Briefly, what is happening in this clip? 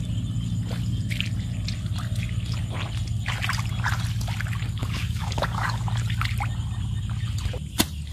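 Bare feet wading through shallow muddy water, sloshing and splashing with each irregular step, over a low steady hum.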